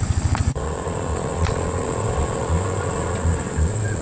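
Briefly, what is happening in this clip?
Steady high-pitched insect drone over the low, uneven running of idling vehicle engines.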